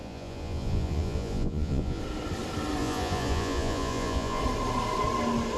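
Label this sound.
train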